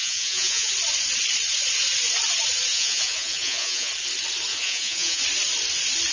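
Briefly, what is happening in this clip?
Chicken pieces sizzling steadily in hot oil in a flat pan, a constant high hiss with light clicks and crackles here and there as the pieces are turned.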